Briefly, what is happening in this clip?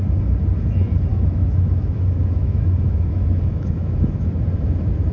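Lobo Marinho passenger ferry's diesel engines running in a steady low rumble as the ship manoeuvres slowly in to berth.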